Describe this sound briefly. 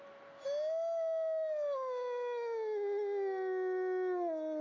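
Gray wolf howling. A quieter, steady howl leads in.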